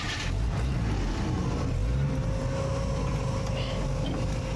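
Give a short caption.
Two-wheel-drive Jeep DJ Postal Jeep's engine running under load as it crawls over slickrock, the revs shifting and stepping up and down, with a thin steady whine above the engine note.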